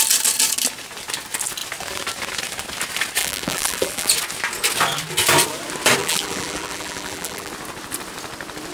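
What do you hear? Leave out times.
Rustling of clothing and handling noise, broken by scattered sharp clicks and knocks.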